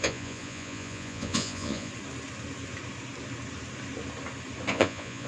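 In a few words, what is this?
spoon stirring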